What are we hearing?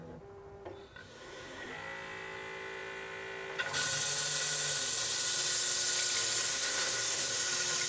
Sound effects > Objects / House appliances
Japanese-style toilet seat cleansing
This is the cleansing function recorded from a Japanese-style toilet seat (bidet).
bidet, field-recording, japanese, spraying, toilet